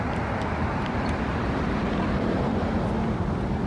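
Steady low rumble of distant vehicle noise, with a few faint ticks.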